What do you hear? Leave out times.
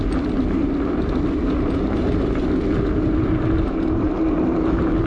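Bafang BBSHD mid-drive e-bike motor whining steadily under throttle, its pitch drifting slowly up and down with speed, over wind rumble on the microphone and tyre noise on the dirt trail.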